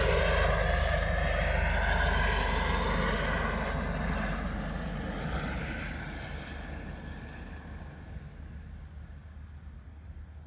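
Airbus H145 twin-turbine helicopter flying away: its rotor beat and turbine whine fade steadily as it recedes, with the whine dropping slightly in pitch over the first few seconds.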